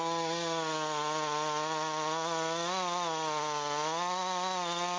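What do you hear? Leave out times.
Chainsaw with a long bar cutting into the trunk of a large tree, running at high revs under load. Its engine pitch keeps rising and falling as it works through the wood.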